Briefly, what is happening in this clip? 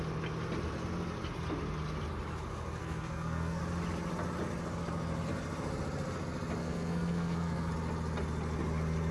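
Diesel engine of a tracked Lance missile transport vehicle running steadily at low revs as it drives slowly, with a few clanks from the steel tracks.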